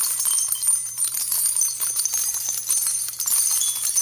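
Steady jingling of small bells, a bright shimmering rattle.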